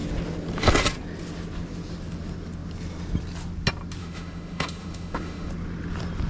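Metal clinks and clanks: one louder clank about a second in, then a few lighter clicks, over a steady low hum.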